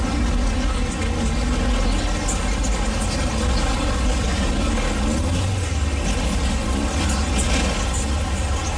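Deep, steady rumble of a car engine and exhaust, with faint voices in the background.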